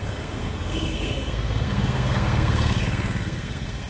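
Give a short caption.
Road traffic.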